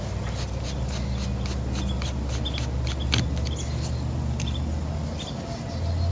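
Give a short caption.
Screwdriver work on a small outboard carburetor: scattered light metal clicks and taps as the cover screws are backed out and set down, with hands and a sleeve brushing close to the microphone over a steady low hum.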